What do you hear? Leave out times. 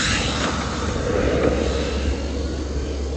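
Propeller-driven radio-controlled model airplane landing.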